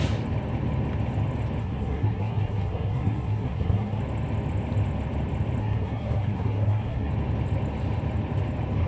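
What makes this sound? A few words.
bus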